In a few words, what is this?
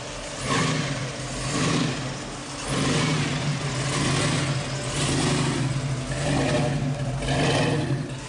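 car engine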